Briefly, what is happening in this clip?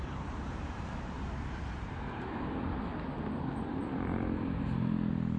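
Street traffic going by on a city road: a steady wash of car and engine noise.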